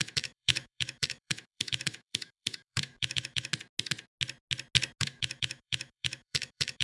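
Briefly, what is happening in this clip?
Typing on a computer keyboard: a fast, uneven run of keystroke clicks.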